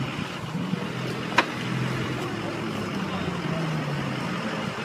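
4x4 pickup truck's engine running as it crawls over rough ground, its note rising and falling slightly. A single sharp click comes about one and a half seconds in.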